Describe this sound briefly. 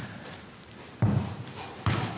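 A football being kicked and bounced on a hard floor in a rally: about a dozen sharp thuds at an uneven pace, each echoing briefly in a large hall.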